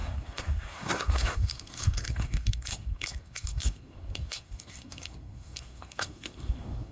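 Camp cot being assembled: nylon fabric rustling as an aluminium pole is pushed through its sleeve, then a quick series of sharp clicks and knocks as the pole end is worked into its plastic end clip, about five of them in the middle, the last the loudest.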